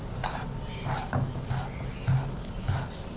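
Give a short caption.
Plastic spatula stirring and scraping thickening semolina around a non-stick frying pan.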